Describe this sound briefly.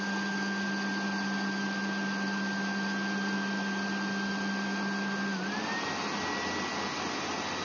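Countertop electric blender with a small glass grinding jar, grinding roasted coffee beans. Clicks and knocks as the jar is fitted.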